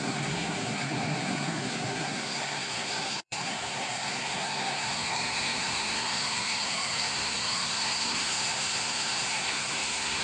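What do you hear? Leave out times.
Jet engines running loud and steady, with a high whine that slowly rises in pitch.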